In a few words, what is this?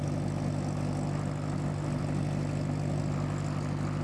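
helicopter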